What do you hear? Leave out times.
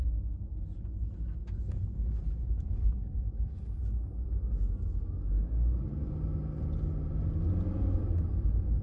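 Car engine running with a low rumble as the accelerator is pressed.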